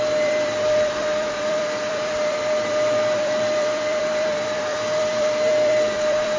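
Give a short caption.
Small upright vacuum cleaner running steadily on carpet, its motor giving a constant whine over the rush of suction.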